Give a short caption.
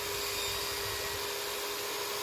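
Electric drill running at a steady speed with an even motor whine, spinning a thin fishing-rod blank held in its chuck while a hand sands the blank, adding a steady rubbing hiss.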